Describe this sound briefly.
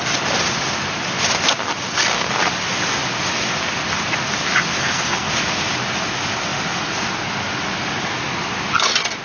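Scattered sharp clinks and knocks of a camping pot being set on the wire grill of a small charcoal brazier, over a steady rushing hiss.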